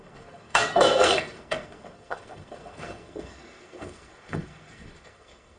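Metal saucepan lid clattering against a stainless steel pot about half a second in, followed by lighter clinks and a knock as the pot is handled.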